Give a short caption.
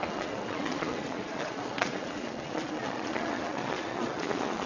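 Indistinct talk of several people walking through a hall, with footsteps and scattered knocks and clicks.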